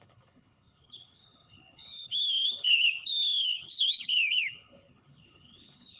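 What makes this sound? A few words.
magpie-robin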